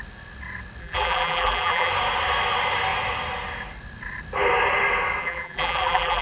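Long bursts of steam-like hissing from a standing LGB model locomotive's sound unit. The first burst starts about a second in, and each one switches on and off abruptly.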